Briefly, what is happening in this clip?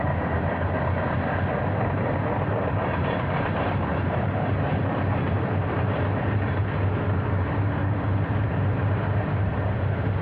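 Diesel locomotives hauling an empty coal train upgrade: a steady engine drone with the rumble of the train.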